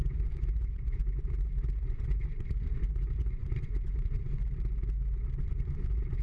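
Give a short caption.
The engine of the vehicle carrying the camera runs steadily, with road noise, as it drives slowly along a city street.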